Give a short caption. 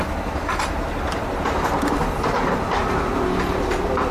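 A hand screwdriver makes scattered light metallic clicks and ticks as it works the fairing screws on a motorcycle. Underneath runs a steady low rumble of background traffic.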